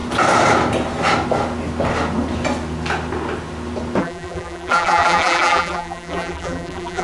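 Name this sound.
pan stirring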